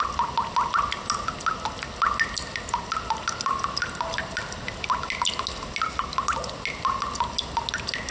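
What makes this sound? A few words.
drips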